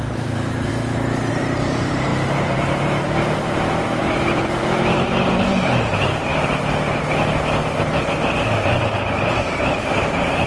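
Honda CB500F's parallel-twin engine pulling hard through a gear, its pitch climbing steadily for about six seconds, then dropping at an upshift and climbing again. Wind and road noise build with the speed.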